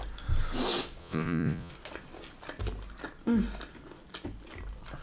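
People chewing a steak-and-chips dinner, with a few short sharp clicks and scrapes of cutlery on plates.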